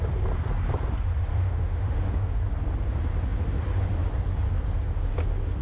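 Heavy wind noise buffeting the microphone of a camera riding on a racing bicycle at speed: a steady, loud low rumble, with one faint click about five seconds in.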